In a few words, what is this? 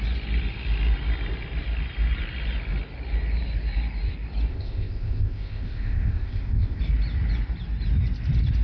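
bird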